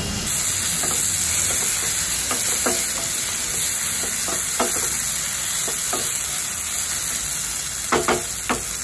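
Chopped onions and tomato masala sizzling in a nonstick kadhai while being stirred with a wooden spatula, a steady hiss with scattered scrapes of the spatula against the pan. A few sharp knocks near the end.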